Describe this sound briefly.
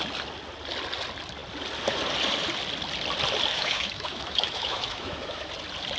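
Small lake waves washing in over a shore of rounded pebbles.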